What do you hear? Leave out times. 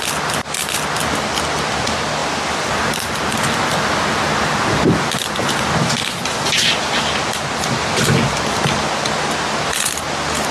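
Thick, soft purple slime being squeezed, torn and kneaded by hand, giving irregular sharp pops and clicks over a steady hiss.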